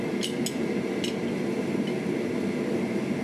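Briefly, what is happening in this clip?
Gas forge burner running with a steady low rush.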